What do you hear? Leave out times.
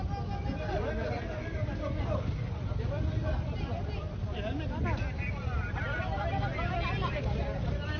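A group of people talking and calling over one another, over a steady low rumble.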